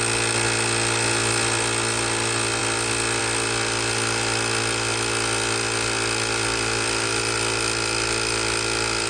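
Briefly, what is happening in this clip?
CYCPLUS A5 portable electric air inflator pumping up a football through a needle adapter.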